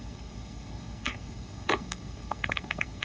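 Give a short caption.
Keystrokes on a computer keyboard typing terminal commands: a few separate key clicks.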